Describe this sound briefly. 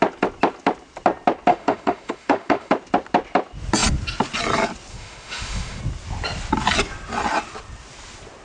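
Chef's knife on a wooden cutting board: scattered knocks and scrapes.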